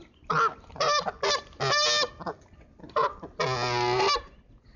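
Canada geese honking close by: a series of short honks, then a longer drawn-out honk about three and a half seconds in.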